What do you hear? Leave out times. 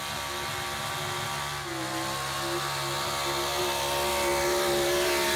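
Modified pulling pickup truck's engine held at high, steady revs at full throttle under load as it drags a weight-transfer sled.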